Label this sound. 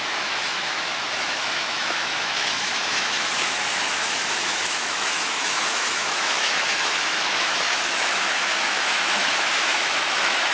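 water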